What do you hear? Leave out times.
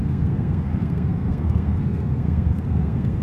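Cabin noise of an Airbus A319 taking off, heard from a seat over the wing: the jet engines at takeoff thrust and the rushing air make a steady deep rumble as the airliner lifts off and climbs.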